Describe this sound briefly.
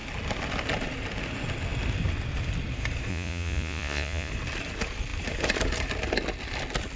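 Mountain bike rolling fast over a bumpy grass meadow: wind buffeting a GoPro's microphone with a heavy low rumble, tyres on grass, and frequent clicks and rattles from the bike over the bumps.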